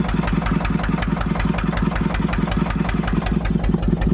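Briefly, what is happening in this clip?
Small fishing boat's engine running steadily while trolling, with an even, rapid chugging beat.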